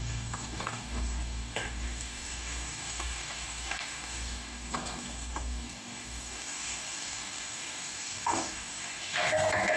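A few light clicks of a small plastic spoon in a plastic spice box. Then, about nine and a half seconds in, chunks of buffalo meat start sizzling loudly as they fry in oil in a kadhai.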